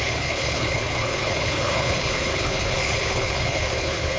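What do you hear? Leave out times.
Airbus A330 jet airliner on final approach, its engines a steady noise that holds at one level throughout.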